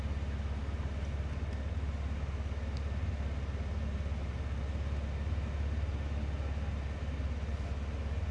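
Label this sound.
car engine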